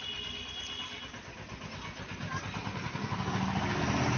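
Motor scooter engine running as it approaches and passes close by, getting louder toward the end.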